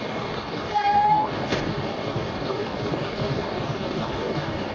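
Motorcycle engine running steadily, with a short, loud horn-like toot about a second in and a sharp click just after.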